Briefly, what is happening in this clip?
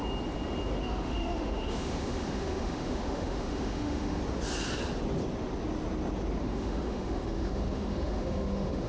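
Hong Kong Light Rail trains running through the stop: a steady low rumble of rolling cars as one train pulls out and others come in around a curve.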